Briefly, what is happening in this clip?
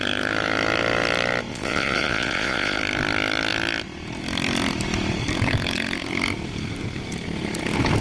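Trail motorcycle engine heard from the rider's own bike, revving up and down in pitch as it rides along a dirt track.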